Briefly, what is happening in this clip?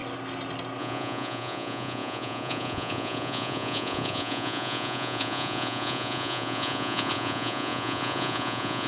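Drill press running, its twist bit cutting through forged iron bar stock to drill screw holes through a hook and back plate, with a steady motor hum under scratchy cutting noise.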